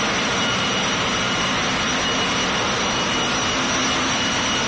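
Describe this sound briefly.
Loud, steady hum of a container ship's engine-room machinery, a dense low rumble with a few thin steady whines above it.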